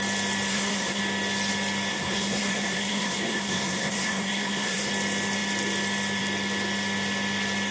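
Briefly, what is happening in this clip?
Water from a garden hose spraying and splashing onto a soaked rug, over a steady high-pitched machine whine that holds several fixed tones.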